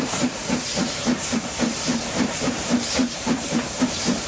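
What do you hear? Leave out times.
Somerset & Dorset Joint Railway 7F 2-8-0 steam locomotive 53808 running downhill with a steady hiss of steam.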